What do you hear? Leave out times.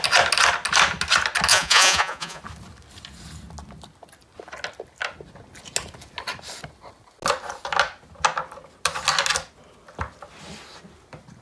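Plastic pieces of a Nina Ottosson dog puzzle toy clicking and clattering as a small dog noses and paws the sliding blocks and cones, in bursts of rapid clicks.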